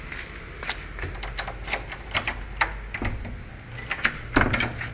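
Irregular clicks and taps, then a louder clatter about four and a half seconds in as the metal lever handle of a wooden door is worked and its latch clicks, with a key hanging in the lock.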